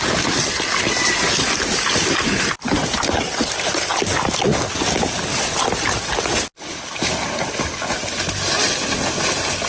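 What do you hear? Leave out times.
Wild boar and their striped piglets foraging through dry leaf litter: steady rustling and crackling of leaves under snouts and hooves, with occasional short grunts.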